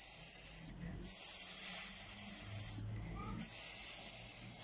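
A woman voicing the letter S's /s/ sound as three long, high-pitched hisses, "sss… sss… sss", each about a second or more long, with short breaks between.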